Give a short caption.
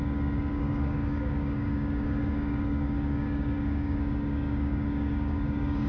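Airbus A320 cabin noise during the climb: a steady rush of engine and airflow noise with a strong low drone and several fainter steady tones, unchanging throughout.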